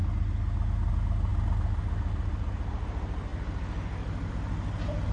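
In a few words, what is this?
car engine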